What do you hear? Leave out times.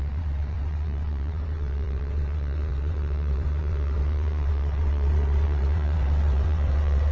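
Brabus G-wagen pickup's tuned 800-horsepower twin-turbo V8 running through its side-exit exhaust with a low rumble.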